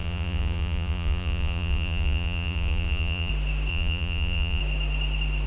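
Steady low electrical hum from the nest camera's audio, with a continuous high-pitched buzz that grows stronger in the second half and a brief high whistle about half a second in.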